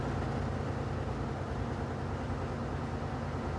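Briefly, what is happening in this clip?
Steady tank engine and track rumble.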